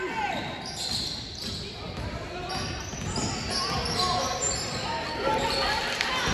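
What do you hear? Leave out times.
Basketball game in a gym: a ball bouncing amid the voices and shouts of players and crowd, echoing in the large hall.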